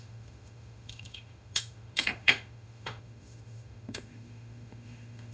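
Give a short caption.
A metal whisk beating egg yolks and sugar in a ceramic bowl.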